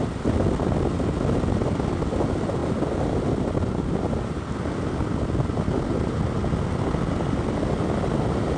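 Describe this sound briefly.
Wind rush over the microphone mixed with the steady drone of a 2005 Yamaha FZ6's inline-four engine, ridden at steady road speed.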